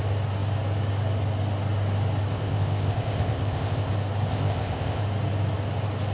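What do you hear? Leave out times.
KONE MiniSpace traction elevator descending at speed, heard from inside the car: a steady low hum over an even rushing noise.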